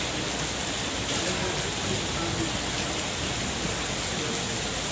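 Monsoon rain falling steadily on brick paving and grass, a dense even hiss of drops on wet ground.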